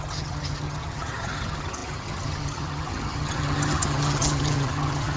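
Steady low hum with a hiss under it, and a brief burst of crackling about three and a half seconds in as a lighter flame is put to a paper sky lantern.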